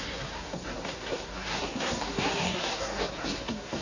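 Puppies at play, with brief dog vocalizations and scuffling on the floor.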